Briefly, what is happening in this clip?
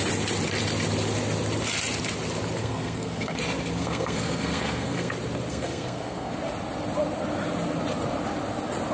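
Cord being wrapped and pulled tight around crossed branches to lash a camp-frame joint: intermittent rustling, brushing leaves and light knocks and clicks. A faint steady low hum runs underneath.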